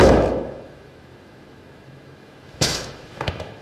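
A costumed mascot's gloved hands slamming down on a wooden conference table: one hard slam just after the start that rings out for about half a second, then a lighter thump and a couple of soft knocks near the end.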